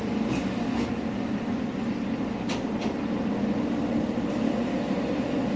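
MRT300 diesel railcar running along the line, heard from inside the cab: a steady engine and running drone, with a few sharp wheel-on-rail clicks about half a second in and again around two and a half seconds in.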